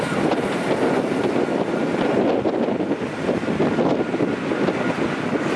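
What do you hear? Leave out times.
K class steam locomotive K153 passing close by with a rake of red heritage carriages and a T class diesel at the rear: a loud, steady rush of wheels on rail with clicks over the rail joints.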